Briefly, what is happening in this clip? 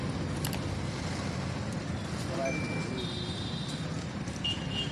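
Steady low outdoor rumble, like road traffic, with indistinct voices of a gathered crowd and a few brief high tones scattered through it.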